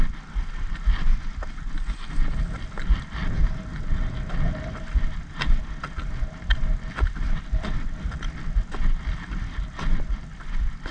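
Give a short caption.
Footsteps walking steadily on a tarmac lane, a regular pulse with light clicks, over wind rumbling on the microphone.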